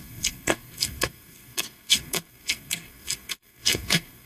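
Donruss Optic basketball trading cards being flicked off a stack one at a time, giving faint, irregular clicks about three to four a second, with a sharper click near the end.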